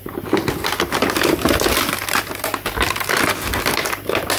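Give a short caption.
Clear plastic packaging crinkling and crackling as it is handled and pulled open around small plastic toys, a dense run of small crackles with no let-up.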